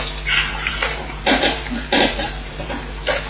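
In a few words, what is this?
computer mouse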